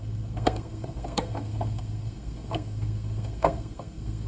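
A few faint small clicks of metal parts being handled while a factory free-motion hopping foot is fitted to a Brother sewing machine, over a low steady hum.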